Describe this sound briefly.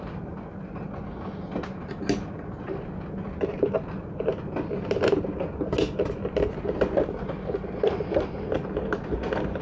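Handling of a plastic DJI Phantom 3 Standard remote controller and its metal antenna bracket.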